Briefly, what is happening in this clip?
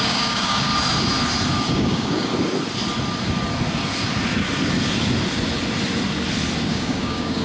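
Airbus A321neo's CFM LEAP-1A turbofan engines at taxi power as the airliner taxies past.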